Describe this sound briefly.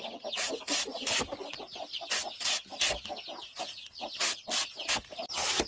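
Machete slicing a peeled bamboo shoot into rounds against a wooden block.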